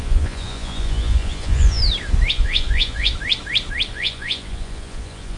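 A songbird singing: one long whistle sliding down in pitch, then a quick run of about ten short down-slurred notes, some five a second. Low wind rumble runs underneath.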